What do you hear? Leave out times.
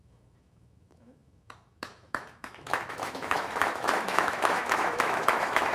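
Audience applauding.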